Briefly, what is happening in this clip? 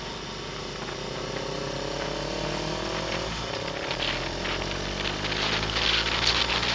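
Motorcycle engine under way, its pitch rising several times as it accelerates.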